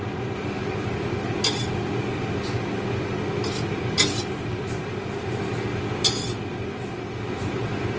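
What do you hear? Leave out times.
A serving utensil clinking and scraping against a metal wok and a ceramic bowl as pasta is scooped out, with sharp clinks at irregular intervals over a steady low hum.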